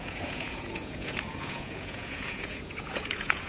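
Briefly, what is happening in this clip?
Bare hands digging and squelching through wet mud and shallow water.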